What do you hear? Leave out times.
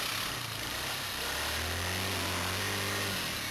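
ATV engine running as it is ridden over snow.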